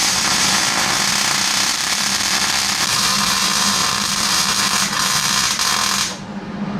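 Arc welder crackling and sizzling steadily for about seven seconds, then cutting off: a spinning captive nut on the control arm mount being welded in place so the seized bolt can be broken loose. A few sharp knocks follow near the end.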